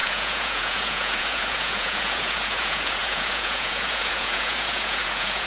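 Shallow stream water running over a flat bedrock slab and spilling down a small rocky cascade: a steady, even hiss of water.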